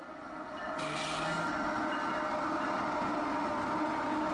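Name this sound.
train horn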